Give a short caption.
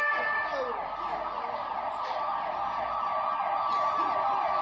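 Emergency vehicle siren.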